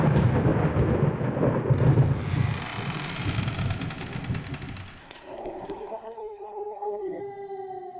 Halloween Werewolf Intro
More spooky Halloween sounds:
Please don't forget to credit TunePocket if you use our sounds. Thank you !
short, spooky, terror, background-sound, dark, scary, drama